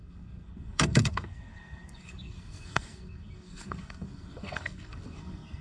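A short cluster of sharp knocks and rattles on a plastic fishing kayak about half a second in, then a single sharp click a couple of seconds later, over a steady low hum.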